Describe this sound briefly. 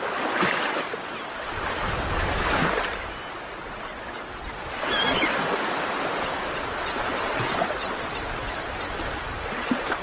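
Sea waves washing in.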